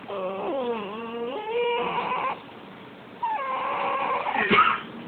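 West Highland white terrier crying: two long whines that waver up and down in pitch, with a sharp click near the end of the second.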